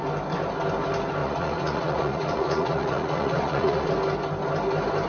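Janome electric sewing machine running steadily, stitching a quarter-inch seam through two layers of cotton patchwork fabric.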